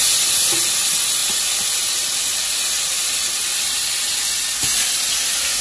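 Curry-marinated goat meat and vegetables frying in a smoking-hot pot of oil and browned curry powder, a steady loud sizzle, with a few light knocks.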